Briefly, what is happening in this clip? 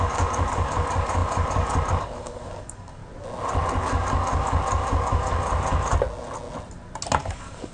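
Electric domestic sewing machine stitching through a fabric zipper panel.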